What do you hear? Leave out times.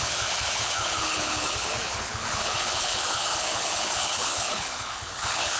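Small two-stroke carving chainsaw running at high revs and cutting into a wooden block, its pitch wavering as it takes the load.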